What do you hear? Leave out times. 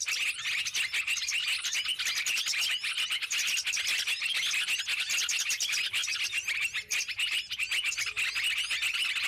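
Dense, unbroken chorus of many yellow-vented bulbuls chirping and chattering over one another: a bird-trapping lure recording meant to draw wild bulbuls in.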